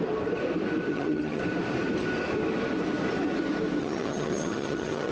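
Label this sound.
train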